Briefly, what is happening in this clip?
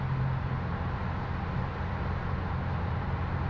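Steady road noise of a car driving through a highway tunnel, heard from inside the car: tyre and engine noise with a constant low hum.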